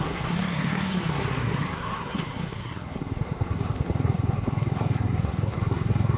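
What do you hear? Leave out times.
Motorcycle engine running as it is ridden over a rough dirt track, its pitch rising and falling with the throttle.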